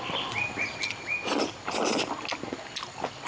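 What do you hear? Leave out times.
Close-miked biting, chewing and lip smacks of a person eating a mouthful of braised pork belly, in short irregular clicks.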